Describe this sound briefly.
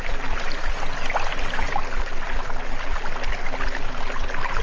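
Steady hiss like a running stream, with a constant low hum beneath it and a fast, even pulse in its loudness.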